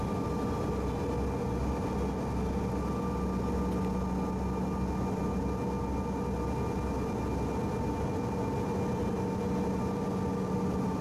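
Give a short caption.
Inside the cabin of a Bombardier CRJ-700 taxiing: its rear-mounted General Electric CF34 jet engines give a steady whine over a rumble.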